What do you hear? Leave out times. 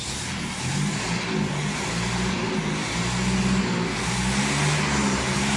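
Citroën DS ID19 four-cylinder engine, fitted in a Traction 11BL, running quietly at idle.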